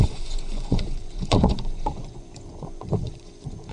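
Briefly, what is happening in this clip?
Repeated knocks and thumps against a plastic fishing kayak as a yellowtail is gaffed alongside.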